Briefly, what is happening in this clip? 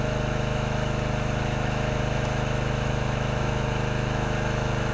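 Small gasoline engine of a hydraulic log splitter running steadily.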